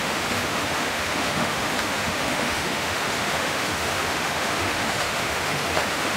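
Steady rain falling: an even hiss with a few faint drop ticks scattered through it.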